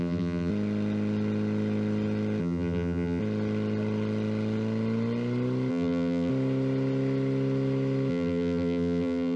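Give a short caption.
Portable fire-sport pump with an engine of up to 1500 cc running steadily at high revs while pumping water to the nozzles.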